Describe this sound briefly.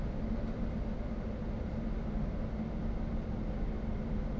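Steady cabin drone of a cross-sea shuttle bus cruising: a low engine hum over constant road rumble, heard from inside the bus.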